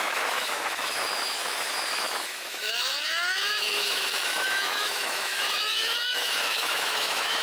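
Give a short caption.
Steady wind and road noise rushing over the microphone of a Suzuki SV400S motorcycle under way.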